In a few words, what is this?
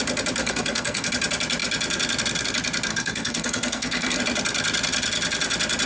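wood lathe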